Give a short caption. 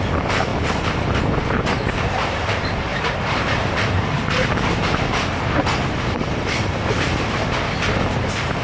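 Passenger train crossing a steel truss rail bridge, heard from the carriage side: a steady rumble with dense, rapid clattering of wheels on the rails.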